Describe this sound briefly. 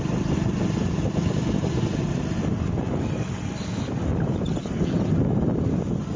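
Small engine of the vehicle carrying the camera, most likely a motorcycle, running steadily at cruising speed.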